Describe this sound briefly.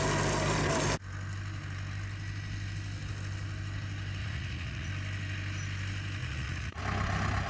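Ursus C-355 tractor's two-cylinder diesel engine running steadily while it pulls and drives a manure spreader.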